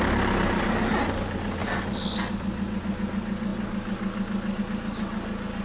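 Fiat Ducato camper van's engine running at low speed as the van is manoeuvred slowly across grass, the steady hum fading as the van moves away.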